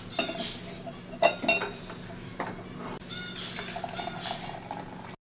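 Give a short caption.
Metal kitchen utensils clinking and scraping against a steel vessel.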